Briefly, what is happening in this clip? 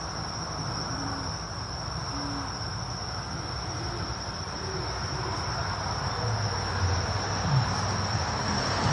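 Great horned owl hooting: short, deep hoots in spaced groups, over a steady high-pitched chorus of crickets.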